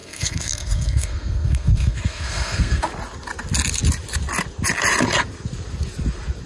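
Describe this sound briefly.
Thin aluminium foil wrapper crinkling and tearing as it is peeled off a Kinder chocolate egg, in irregular crisp crackles, over a low rumble.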